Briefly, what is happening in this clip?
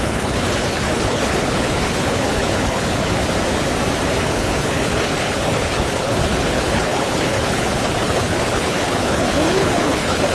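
Mountain stream rushing over and between rocks: a steady, even roar of water.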